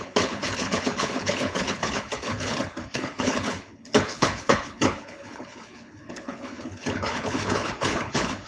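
Wire balloon whisk beating yeast-risen batter in a bowl, a fast run of clicks and swishes as the wires slap through the batter and against the bowl. It pauses briefly about three and a half seconds in, then goes on.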